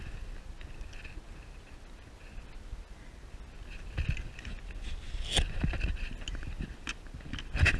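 Handling noise from a hand-held wide-angle camera: scrapes, clicks and knocks as fingers grip and shift it, with a run of heavier low bumps near the end.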